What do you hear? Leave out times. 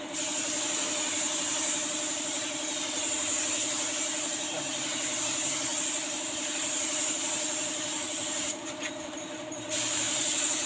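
Compressed-air spray gun hissing steadily as clear coat is sprayed, the hiss cutting off for a moment a few times as the trigger is let go between passes. A steady machine hum runs underneath.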